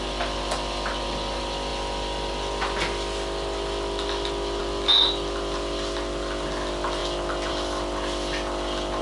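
Krups XP 3440 espresso machine's pump running with a steady hum while espresso streams into two cups. A single sharp clink comes about halfway through.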